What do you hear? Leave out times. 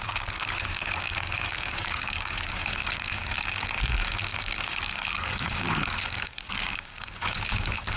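Steady rush of wind and rain buffeting the camera microphone on a moving motorcycle in heavy rain, briefly cutting out a few times.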